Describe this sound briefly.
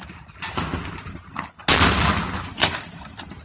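Aerial firework shells bursting.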